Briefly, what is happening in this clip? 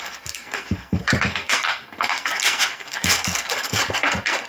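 Clear plastic blister packaging being bent, pulled and torn open by hand, crinkling and crackling irregularly with sharp snaps now and then.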